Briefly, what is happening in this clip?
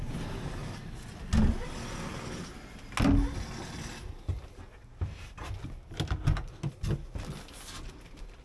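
Doors and fittings inside a motorhome being handled: a series of knocks and thunks.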